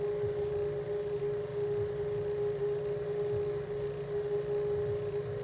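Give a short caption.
Refrigerant vacuum pump running with a steady hum while it pulls an air-conditioning system down into deep vacuum, the micron reading falling.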